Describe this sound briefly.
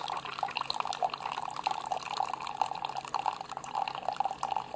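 Keurig B140 coffee brewer dispensing a thin stream of brewed coffee into a ceramic mug: a steady splashing trickle that grows louder as the cup fills, over a low steady hum.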